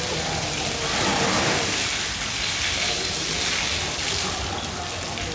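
Hose water spilling from an elephant's mouth and splashing steadily onto a wet concrete floor, swelling briefly about one and a half seconds in.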